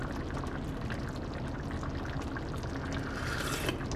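A pot of thick balbacua broth simmering with a faint, steady bubbling crackle; a little past three seconds in, a short slurp as the broth is sipped from a spoon to taste the seasoning.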